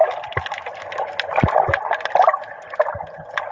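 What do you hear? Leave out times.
Water sloshing and gurgling around an action camera in a sealed dive case, heard muffled through the housing as it moves at the surface, with scattered small clicks and a few louder surges.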